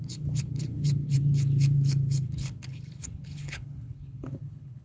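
Rifle scope turret being dialled: a fast, even run of crisp clicks, about four a second, for nearly four seconds, as the aim is corrected for shots landing left and low. A low wind rumble on the microphone runs underneath.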